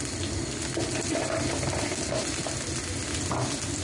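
Water and oil with raw mango pieces and whole spices simmering in a wok on a gas burner, left to soften: a steady hiss with a few small pops or ticks, the loudest about three and a half seconds in.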